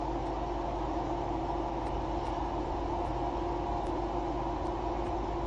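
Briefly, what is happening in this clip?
Steady background hum and hiss with no distinct events: constant room noise.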